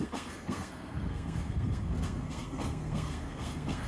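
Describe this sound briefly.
East Midlands Railway Class 222 Meridian diesel multiple unit moving along the platform.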